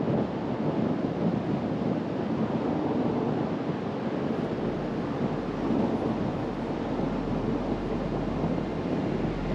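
Steady wind rush over the microphone of a camera on a moving motorcycle.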